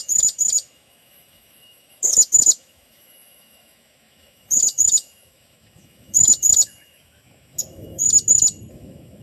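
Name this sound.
parrot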